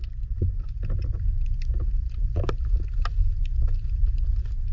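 Underwater sound picked up by a submerged camera: a steady low rumble of water moving around the camera, with scattered sharp clicks and ticks, one stronger than the rest about two and a half seconds in.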